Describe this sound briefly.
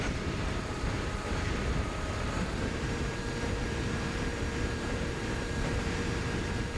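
Wind rushing over a GoPro riding on a Bixler 2 foam RC plane in flight.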